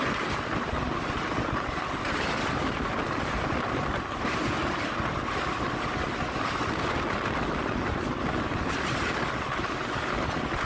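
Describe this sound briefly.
Train running across a steel truss railway bridge: a steady rumble of wheels on the rails with wind rushing past the microphone.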